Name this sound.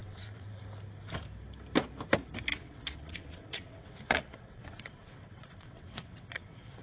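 hand tools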